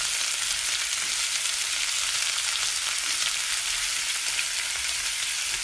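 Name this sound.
frying food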